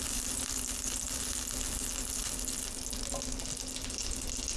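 Butter melting and sizzling in a hot cast-iron skillet, a soft hiss scattered with tiny crackling pops as it foams.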